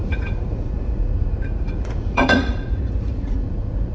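A few faint clicks as almonds are tipped into a pot of thick kheer, then one sharp metallic clink about two and a half seconds in that rings briefly: a utensil striking the metal cooking pot. A low steady hum runs underneath.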